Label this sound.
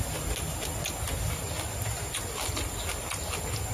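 bird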